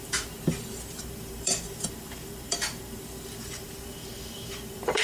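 A kitchen utensil tapping and clinking against a stainless steel mixing bowl and measuring cup while shortening is scraped out: a few sharp clinks about a second apart, the loudest about halfway, and two close together near the end. A faint steady hum runs underneath.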